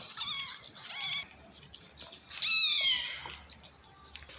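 A young kitten mewing three times, short high calls that fall in pitch, the third the loudest: a hungry kitten trying to nurse.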